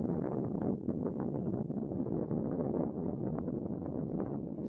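Wind buffeting the microphone, a gusty, rumbling noise that changes abruptly near the end.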